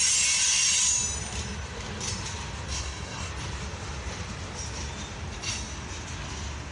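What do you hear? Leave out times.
Norfolk Southern freight cars rolling past close by, a steady rumble of wheels on rail.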